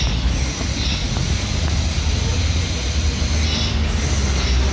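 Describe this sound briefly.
Outdoor ambience.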